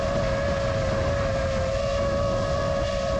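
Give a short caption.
Brushless motors and propellers of an iFlight Nazgul F5D five-inch FPV quadcopter whining at a nearly steady pitch with a slight waver, picked up by the GoPro mounted on the drone. Wind rumbles on the microphone underneath.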